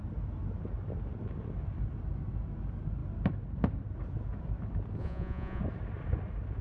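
Distant fireworks going off as a string of sharp bangs, the two loudest about three seconds in, half a second apart. Under them runs the steady low rumble of the ferry boat.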